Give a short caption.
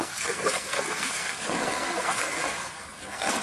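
Shallow muddy water splashing and sloshing as a woven bamboo plunge-basket fish trap and hands are worked through it.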